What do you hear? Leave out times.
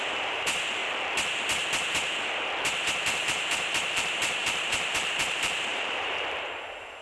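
AR-15 rifle firing a twenty-round magazine dump of 5.56 rounds in rapid strings of shots.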